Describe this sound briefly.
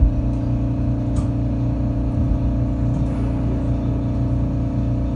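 Inside a JR 313-series electric train: a steady hum from its electrical equipment over a low rumble as it runs slowly toward a station stop.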